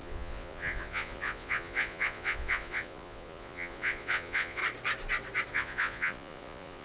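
A lemon being scraped over a fine rasp grater in quick, rhythmic strokes, several a second. It comes in two runs, a short pause, and starts again near the end.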